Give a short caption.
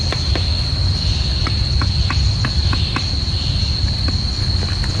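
Steady high-pitched insect drone, one unbroken tone, over a low rumble.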